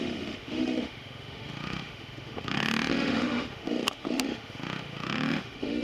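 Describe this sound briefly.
Dirt bike engine being ridden along a rough trail, revving up and dropping back over and over, its pitch rising and falling with the throttle.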